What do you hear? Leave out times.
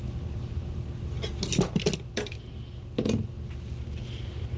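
Small metal hand tools clinking as they are picked up and handled.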